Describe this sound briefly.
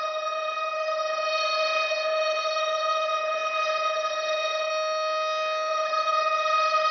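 Tornado warning siren sounding a steady, unbroken tone at one fixed pitch, with strong overtones.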